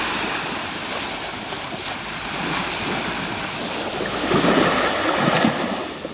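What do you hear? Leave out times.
Small waves breaking and washing up over a pebble beach.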